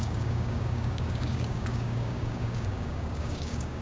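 Hands rubbing butter over raw turkey leg skin: faint soft squishing and small scattered clicks over a steady low hum.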